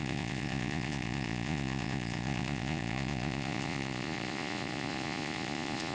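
Engine of a miniature railway locomotive running steadily at low revs, with its deepest part easing briefly about four seconds in.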